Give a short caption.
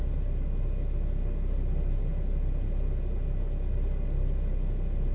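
Car engine idling, heard from inside the cabin: a steady low rumble that does not change.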